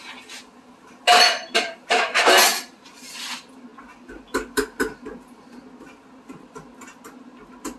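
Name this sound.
whisk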